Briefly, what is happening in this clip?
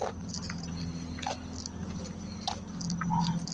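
A pet crunching dry food: faint, irregular crunches and clicks.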